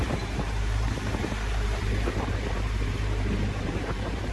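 Vehicle driving along a street: a steady low engine and road rumble, with wind buffeting the microphone.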